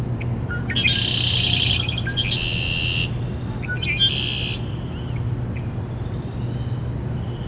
Greentree Park, Kirkwood, Missouri, USA - Greentree Park Red-winged Blackbirds
Sounds of spring with calls of red-winged blackbirds at dusk in this wetland park. Also the sounds of other birds, chorus frogs and power substation.